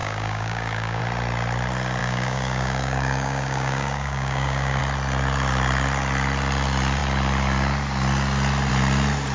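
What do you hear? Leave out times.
Ford tractor's diesel engine working hard under load, hauling a heavily loaded trailer.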